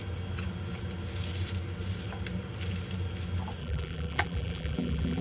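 Minced rockfish burger patties frying in a shallow layer of oil in a nonstick pan: a steady sizzle with scattered crackling pops, the sharpest one near the end.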